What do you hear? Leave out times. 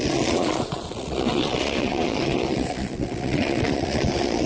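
A snowboard sliding and scraping over firm snow.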